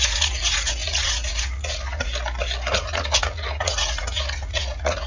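Dalgona coffee mixture of instant coffee, sugar and water being whipped by hand in a stainless steel bowl: rapid, continuous clicking and scraping of the utensil against the metal bowl as the mixture thickens.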